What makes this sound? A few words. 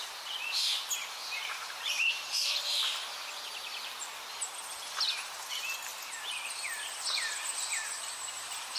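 birds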